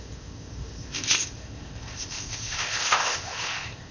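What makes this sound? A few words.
leaves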